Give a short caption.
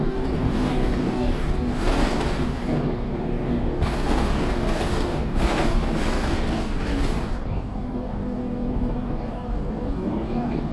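2009 MAN Lion's City city bus heard from inside the cabin: its diesel engine and four-speed Voith automatic gearbox whine steadily.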